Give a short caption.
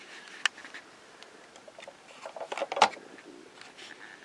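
Light clicks and rustles of plastic toy vehicles being handled.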